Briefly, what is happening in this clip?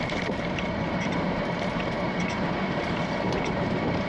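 Bicycle on the move: steady tyre-rolling and wind noise with scattered small clicks and rattles.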